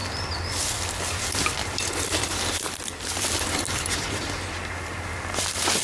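Handling noise as a heavy backpack and a camera bag are hung on wooden stick pegs lashed to a tree trunk: fabric and straps rustling, with a few sharp clicks and knocks of buckles and the bags against the pegs.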